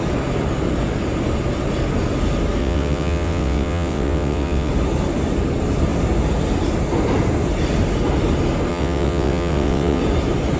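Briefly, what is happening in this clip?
R179 subway train running at speed, heard on board: a steady loud rumble of wheels on rail with a faint steady whine running through it.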